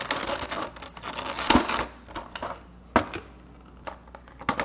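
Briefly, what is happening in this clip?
Hard plastic Nendoroid parts clicking and tapping as they are handled and set down, in irregular clusters of sharp clicks.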